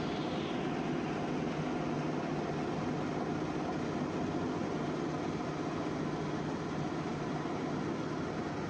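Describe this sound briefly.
GK-100 dry granulation roller compactor running steadily while its rollers press powder into flakes: a continuous mechanical hum with hiss.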